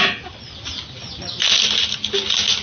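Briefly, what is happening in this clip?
Dry bamboo sticks and straw rustling and clattering as they are handled, in a few loud bursts. Small birds chirp over it, short falling chirps repeated throughout.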